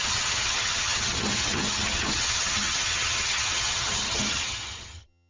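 Spice paste sizzling as it fries in oil in a ceramic-coated frying pan, stirred with a wooden spatula, with a few faint scraping strokes. The sizzle fades and cuts to silence about four and a half seconds in.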